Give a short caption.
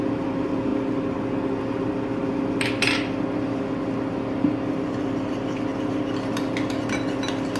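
A metal spoon clinking against a small glass bowl as cornflour is stirred into water.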